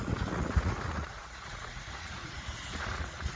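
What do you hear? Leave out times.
Heavy trucks on a highway: engine drone and tyre noise.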